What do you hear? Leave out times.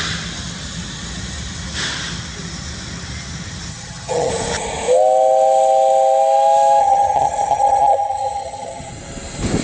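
Steam locomotive 8630 (a JNR Class 8620) standing in steam, with a steady hiss and low rumble.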